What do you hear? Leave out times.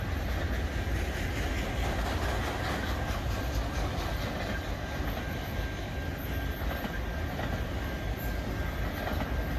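Freight train of auto rack cars rolling steadily past, a continuous deep rumble of steel wheels on rail with clattering over the joints.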